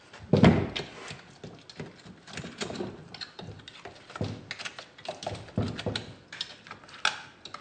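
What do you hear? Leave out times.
Knife scraping and cutting boiled flesh off a longhorn bull skull.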